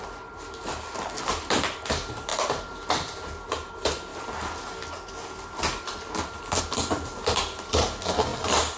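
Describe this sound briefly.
Scissors cutting through packing tape and cardboard on a plastic-wrapped shipping box, with the plastic wrap crinkling and the cardboard being handled: irregular clicks, snips and crackles.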